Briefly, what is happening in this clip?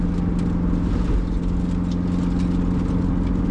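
Supercharged 1.8-litre Toyota 2ZR four-cylinder of a Lotus Elise Sport 220 II running under way, heard from inside the cabin.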